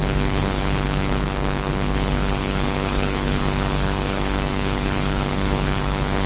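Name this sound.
thunder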